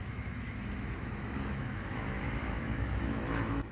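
Motor vehicle engine running with steady outdoor traffic noise, slowly growing louder, then cutting off abruptly near the end.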